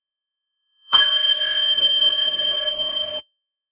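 A single struck metal chime rings out about a second in with a clear steady tone and slowly fades, then is cut off abruptly after a little over two seconds.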